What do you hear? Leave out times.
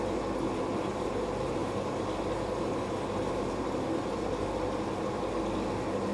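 Beko WKB 61022 front-loading washing machine in its wash phase.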